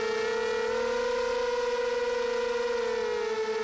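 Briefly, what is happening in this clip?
Brushless motors and propellers of a QAV250 racing quadcopter heard from its own onboard camera.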